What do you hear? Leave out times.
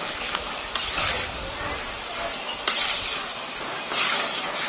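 Slotted metal spatula stirring and scraping rice through broth in a large steel paella pan, over a steady sizzle. There are a few sharp clinks of metal on the pan.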